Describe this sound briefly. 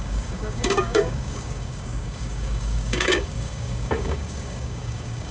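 Food sizzling on a street-stall toast griddle, broken by a few sharp metallic clinks and clatters of cooking utensils.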